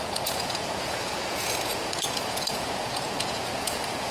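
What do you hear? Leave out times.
Via ferrata lanyard carabiners clinking and snapping against the steel safety cable and rungs.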